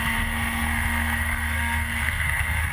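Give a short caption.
Triumph Trophy touring motorcycle riding at road speed: a steady engine drone with wind rushing over the camera microphone. The engine note climbs slowly and drops back a few times as the rider accelerates and eases off.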